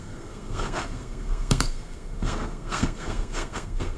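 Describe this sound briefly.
Several faint, sharp clicks at irregular intervals over quiet room tone.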